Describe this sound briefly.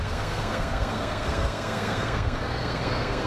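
Allis-Chalmers farm tractor engine running at a steady low speed as it pulls a loaded passenger wagon past.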